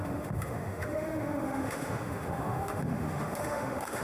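Badminton rally: rackets striking the shuttlecock in sharp cracks, about one every second or so, the players trading shots.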